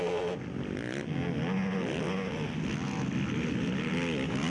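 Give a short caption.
Race ATV engine revving hard under load, its pitch climbing and dropping again and again as the throttle is worked.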